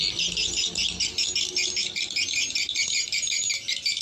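Recorded swiftlet lure calls played through two horn tweeters from a Piro MW-88 player: two different call tracks at once, one per channel, making a dense, rapid, high-pitched chirping with several chirps a second.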